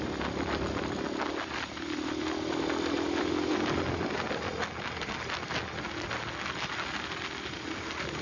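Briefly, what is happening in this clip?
Motorcycle engine running under way, heard from the rider's seat. Its pitch climbs under throttle several times and drops back in between.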